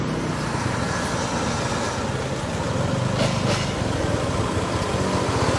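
Road traffic running steadily, with a motor scooter's engine coming close and passing near the end.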